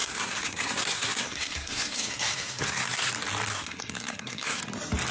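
Inflated plastic air-cushion packing crinkling and rustling as it is grabbed and lifted, with one sharp thump about four and a half seconds in.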